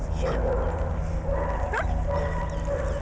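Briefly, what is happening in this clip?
A dog whining.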